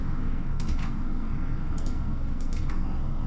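A handful of scattered, separate clicks from a computer mouse and keyboard over a low steady hum.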